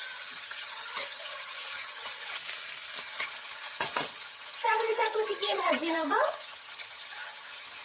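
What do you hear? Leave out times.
Chopped onions and green chillies sizzling in hot oil in a steel kadai, with scattered clicks of stirring against the pan.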